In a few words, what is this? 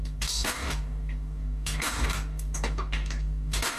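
air pistol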